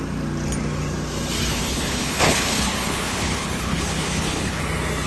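Engine-driven soft-wash pump running steadily while a wand sprays a soap and sodium hypochlorite mix, the spray hiss growing louder about one and a half seconds in.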